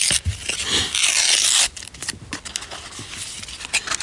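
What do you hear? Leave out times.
A small cardboard trading-card box being torn open by hand.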